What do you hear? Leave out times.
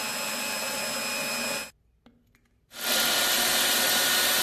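Electric drill with a twist bit boring holes in mild steel.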